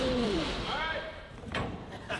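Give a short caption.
Delivery truck and trailer unloading a steel shipping container.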